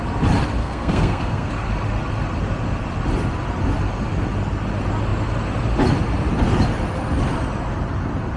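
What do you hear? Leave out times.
Hong Kong double-decker electric tram running, a steady rumble broken by a number of short knocks and clatters.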